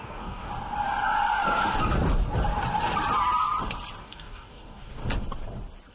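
Car tyres squealing in two wavering bursts, over vehicle noise that builds to a peak about two seconds in. A sharp knock follows about five seconds in.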